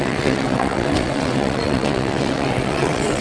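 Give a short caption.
Steady rumbling hum of a busy shopping mall's interior, with escalator machinery and ventilation and a few faint ticks.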